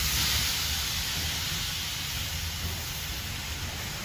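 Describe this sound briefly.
Ex-Great Western No. 60, a 2-8-0 steam locomotive, blowing steam from its open cylinder cocks.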